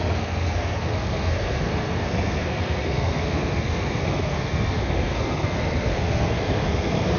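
Ocean surf breaking and washing over a rocky shore shelf: a steady rush of waves.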